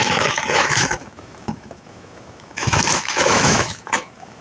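Packaging rustling and small cardboard boxes being handled and set down, in two stretches of rustling with a few light knocks.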